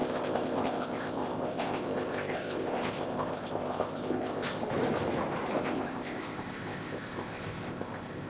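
Busy railway-station crowd: many shoes clicking on a hard floor within a steady din of people walking, the clicks thickest in the first half.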